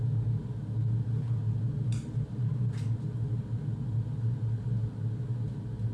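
A steady low rumble runs under a wooden spoon stirring a creamy sauce in a pan on a gas hob, with a couple of faint scrapes a little past one and a half and two and a half seconds in.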